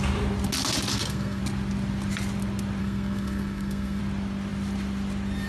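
A steady low hum runs throughout. About a second in comes a quick cluster of sharp clicks and crackles, then a single click a moment later.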